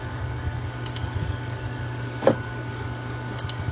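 A few computer mouse clicks over a steady low hum, with one louder click or knock about two and a half seconds in.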